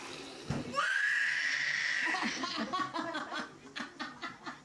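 A baby's high-pitched squeal held for about a second and a half, followed by a run of short bursts of laughter.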